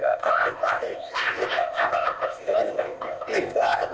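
A man laughing in quick repeated bursts as he is massaged.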